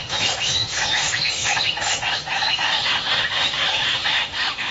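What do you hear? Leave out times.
Small songbirds chirping continuously, a dense run of short high calls.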